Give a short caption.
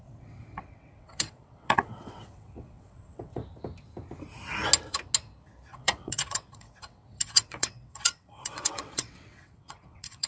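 Irregular metallic clicks and clinks of a ring spanner working on the camshaft sprocket bolts of a Rover K-series engine as the cams are turned by hand with the timing belt off.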